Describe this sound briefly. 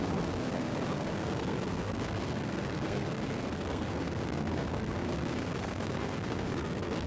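Helicopter in flight, its engine and rotor making a steady, loud noise.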